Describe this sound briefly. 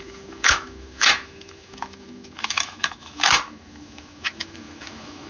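Four loud, sharp mechanical clicks and snaps, with a few fainter clicks between, as a CO2 air pistol and its magazine are handled and loaded.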